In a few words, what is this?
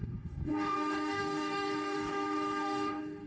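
train horn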